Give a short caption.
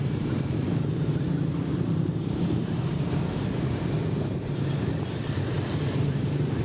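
Motorcycle riding slowly in congested city traffic: a steady engine hum with rumbling road and wind noise.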